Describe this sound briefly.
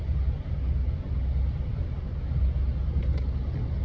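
Steady low rumble of a vehicle driving on a wet, slushy, snow-covered highway, road and tyre noise heard from inside the vehicle.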